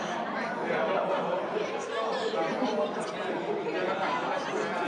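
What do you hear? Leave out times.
Many people talking at once, a crowd's overlapping chatter.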